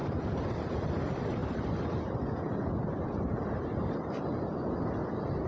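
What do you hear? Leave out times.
Wind rumbling steadily on the microphone over heavy surf breaking on the shore.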